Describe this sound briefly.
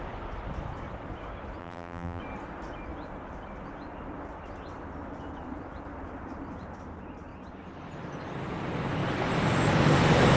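High-speed electric passenger trains passing at speed on High Speed 1.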